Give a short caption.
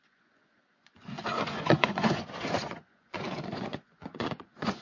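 Cardstock paper flowers and a paper bouquet holder being handled and pushed together, giving irregular bursts of paper rustling and scraping with short pauses between them.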